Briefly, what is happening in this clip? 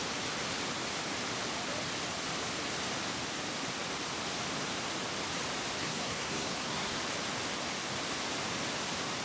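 Sahalie Falls, a large waterfall, pouring into whitewater cascades: a dense, steady rush of falling and churning water with no breaks.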